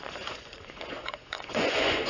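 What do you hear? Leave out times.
Shotgun fired in quick succession.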